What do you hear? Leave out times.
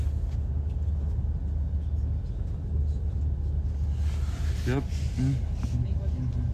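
Steady low rumble of an ICE high-speed train running at speed, heard from inside the passenger car.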